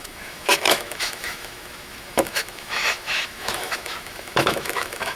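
Handling knocks from a painted wooden panel being shifted and turned over: about six sharp, separate knocks and bumps spread out, with quieter shuffling between them.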